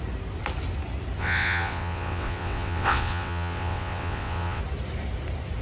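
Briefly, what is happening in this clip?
Green pepper stems snapping as the peppers are picked off the plant by hand.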